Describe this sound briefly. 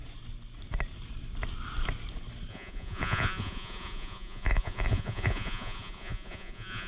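Wind rushing over the microphone and skis running on packed snow during a downhill run.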